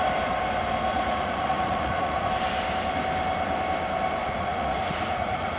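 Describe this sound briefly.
Class 66 diesel locomotive's two-stroke V12 engine running.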